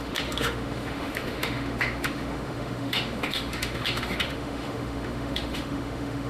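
People eating pasta with forks: about a dozen sharp clicks and scrapes of forks on plates, with soft chewing, over a steady low hum.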